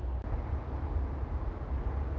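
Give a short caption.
Wind buffeting the microphone in a steady low rumble, over the even wash of choppy inlet water.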